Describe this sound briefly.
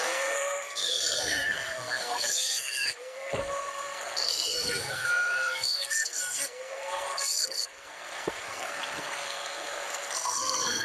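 Angle grinder cutting steel square tubing with a cutting disc: the disc shrieks through the metal in repeated passes over a steady motor whine that dips and recovers with each pass.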